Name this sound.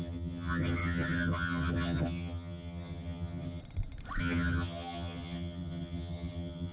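fishing reel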